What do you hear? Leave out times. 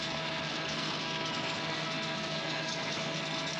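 Tractor engine running steadily while powering a pump that moves slurry through a hose.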